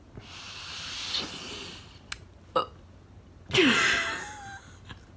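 A woman's emotional breathing without words: a long breathy exhale about half a second in, then a sharp gasp with a short falling voice about three and a half seconds in.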